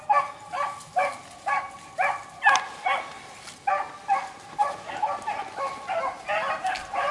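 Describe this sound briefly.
Beagles baying while running a rabbit's track.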